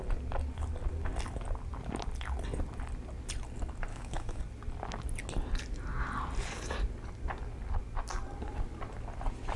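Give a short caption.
Close-miked eating: chewing and biting with crunchy bites and many sharp, wet mouth clicks, while fingers mix rice into curry gravy.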